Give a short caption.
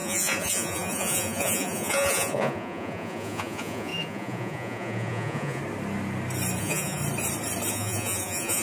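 Wire whisk clinking and scraping against a stainless steel bowl in two spells, the first ending in a few sharp metal knocks.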